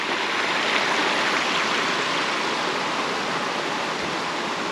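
A river flowing with a steady rushing hiss of water.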